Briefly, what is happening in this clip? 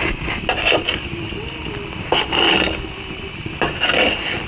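Corn cobs being turned and shifted in a metal pan of hot ash and grit: gritty scraping and rubbing, with about half a dozen sharp clinks and knocks of a metal skimmer and a wooden paddle against the pan.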